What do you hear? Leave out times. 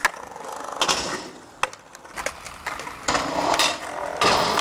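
Skateboard wheels rolling over a concrete skatepark surface, broken several times by sharp clacks of the board popping and landing.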